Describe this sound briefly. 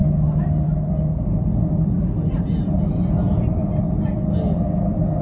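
Interior running noise of a high-speed train carriage in motion.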